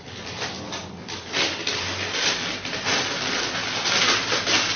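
Tissue paper rustling and crinkling as it is pulled back and unfolded inside a cardboard shoebox, in a series of surges.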